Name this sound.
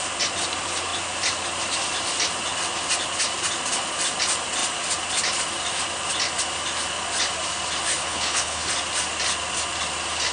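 brush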